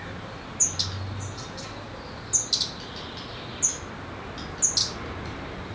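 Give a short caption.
Small songbird chirping.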